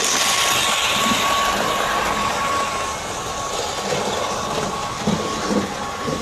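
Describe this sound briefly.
Märklin H0 model electric locomotive (ÖBB 1118, Märklin 3369), fitted with a high-performance motor and ball bearings, running without a train on Märklin M-track.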